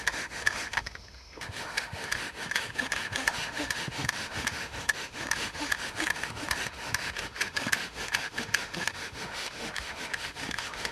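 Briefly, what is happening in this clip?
Hand saw cutting through a fallen conifer log with quick, continuous rasping strokes.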